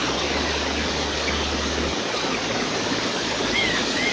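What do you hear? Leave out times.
Waterfall: water pouring over rock, a steady rushing hiss.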